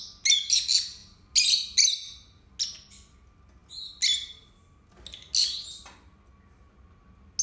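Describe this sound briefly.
Two peach-faced lovebirds chirping in quick, high-pitched bursts, in irregular clusters with short pauses between them.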